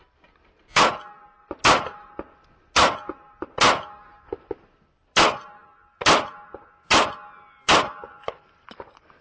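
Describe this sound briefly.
Short shot-timer start beep.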